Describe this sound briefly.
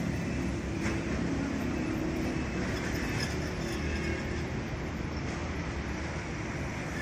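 Steady vehicle and traffic noise: a low engine rumble under an even road hiss, with no single event standing out.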